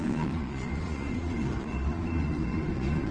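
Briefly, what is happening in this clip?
Freight train of enclosed autorack cars rolling past close by: a steady rumble and clatter of steel wheels on rail.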